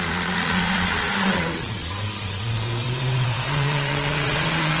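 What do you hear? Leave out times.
Case IH pro stock pulling tractor's diesel engine at full throttle, dragging the weight sled down the track.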